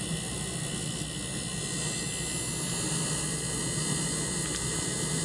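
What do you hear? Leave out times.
Steady hum and hiss of a benchtop ultrasonic cleaner running, with a small pump circulating water through its hoses.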